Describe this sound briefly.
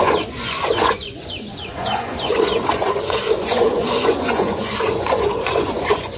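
Jets of milk squirting in a quick steady rhythm into a steel bucket partly full of milk, as a buffalo is milked by hand with two teats pulled in turn.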